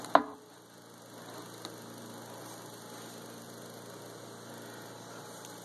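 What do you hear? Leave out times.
Whirlpool dishwasher running.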